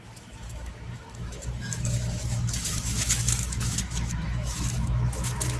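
Wild rabbits moving over dry grass, straw and soil at a burrow: irregular light rustling and scratching that grows busier from about two seconds in, over a steady low hum.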